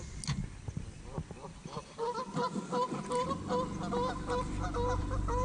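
Geese honking over and over, a few short calls a second, starting about one and a half seconds in. A low steady hum comes in under the calls partway through.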